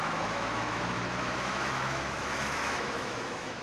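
Road traffic passing on a highway: a motor vehicle's engine drones by under a steady rush of tyre and road noise, easing off slightly near the end.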